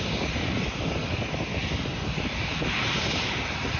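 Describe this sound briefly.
Airbus A320-family airliner's turbofan engines at taxi power: a steady jet whine over a low rumble.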